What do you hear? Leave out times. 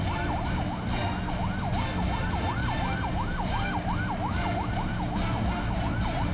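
Patrol-boat siren in a rapid yelp.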